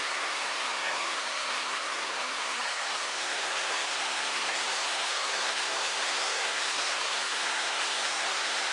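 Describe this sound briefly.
Mountain stream cascading over waterfalls.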